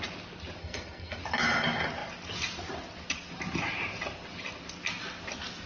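Scattered small clicks and taps of thin picks against sea-snail shells and a plate as the meat is picked out and eaten, with a louder click about one and a half seconds in.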